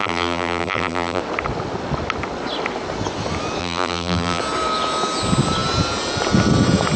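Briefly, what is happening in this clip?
Electric motor and propeller of a micro brushless RC J-3 Cub plane whining in flight.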